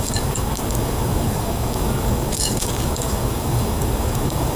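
A small bird pecking seed from a terracotta saucer: scattered sharp little clicks and ticks, in small clusters about 2.5 seconds in and again near the end, over a steady low rumble.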